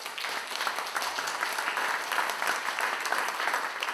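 Audience applauding, many hands clapping together; the applause builds quickly and then holds steady.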